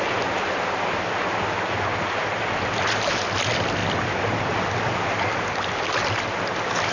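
Shallow seawater sloshing and splashing around a wading angler's legs over a steady hiss of water and wind, with a few sharper splashes about three seconds in and again near the end.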